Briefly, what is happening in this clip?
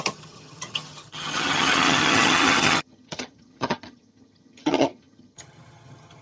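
A wooden spoon stirring a pot of meat and lentils, knocking and scraping against the steel pot in a long run of clicks, over a steady low hum.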